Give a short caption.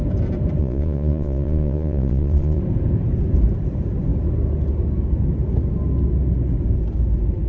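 Steady low rumble of a car driving in city traffic: engine drone and tyre noise.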